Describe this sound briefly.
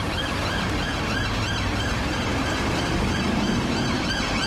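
Emergency vehicle siren sounding in city traffic.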